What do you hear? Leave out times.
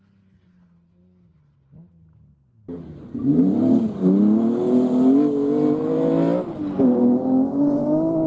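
Rally car engines revving hard on a gravel stage, several cars in turn, pitch climbing and dropping with each gear change. In the last part a car slides through loose gravel, its engine at high revs over a loud hiss of spraying stones.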